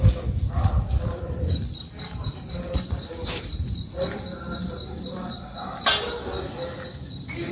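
High, rhythmic chirping, about four chirps a second, starting about two seconds in and stopping shortly before the end, over a low rumble.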